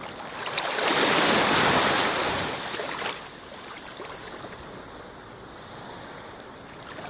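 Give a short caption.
Surf on a sandy beach: small waves wash in and draw back.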